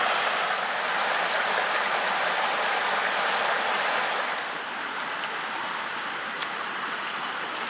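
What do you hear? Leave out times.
Shallow spring-fed stream running over rocks.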